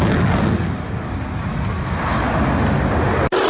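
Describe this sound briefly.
Jet aircraft flying airshow passes: a loud engine rush that swells and fades several times.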